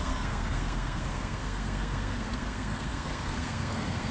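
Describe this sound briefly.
Cars driving past one after another: a steady hum of engines and tyres on the road.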